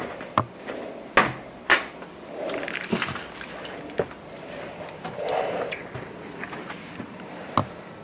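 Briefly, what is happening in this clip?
Several sharp cracks and snaps of wood and debris.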